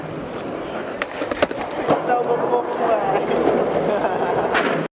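Skateboard wheels rolling on a concrete court, with several sharp clacks of the board hitting the ground around one and a half seconds in and again near the end. The sound then cuts off suddenly.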